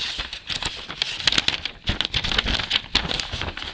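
A folded paper letter rustling and crackling as gloved hands pull it from a parcel and unfold it, with dense sharp crackles through the middle.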